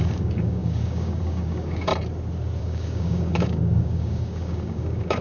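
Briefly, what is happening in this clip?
In-cabin drone of a Mazda 3 with the Skyactiv-X 2.0-litre four-cylinder petrol engine under way: a steady low engine and tyre hum.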